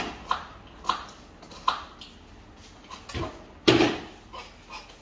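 Scattered kitchen handling noises: a few light clicks and knocks of food, plate and counter being handled, with one louder thump about four seconds in.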